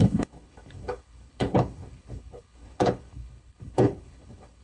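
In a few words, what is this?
ratchet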